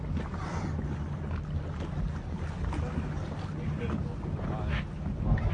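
Boat engine idling with a steady low hum, with wind noise on the microphone.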